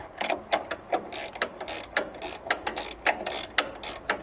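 Ratcheting box-end wrench clicking rapidly, about four or five clicks a second, as it is swung back and forth to back off the motor's belt-tension adjusting bolt and slacken the drive belt.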